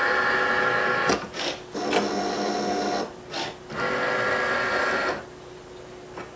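Cricut Maker cutting machine running its carriage and roller motors, an electric whir in several runs of different pitch with short pauses between, as the pen carriage travels back and forth across the mat; it stops about five seconds in, with a faint click near the end.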